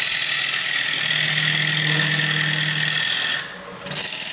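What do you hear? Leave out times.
Bowl gouge cutting a spinning basswood bowl blank on a wood lathe at 1400 RPM: a steady hiss of shavings in long passes, broken about a dozen times by short gaps where the tool comes off the wood.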